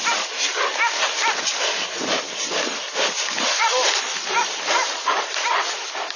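A Malinois-type dog biting and tugging a leather bite sleeve, letting out short, high whines every second or so over the rustle and scuffle of the struggle in dry grass.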